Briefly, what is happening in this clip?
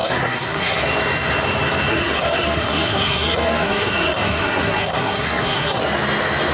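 Lit gas-stove burner running with a steady low rumble and hiss.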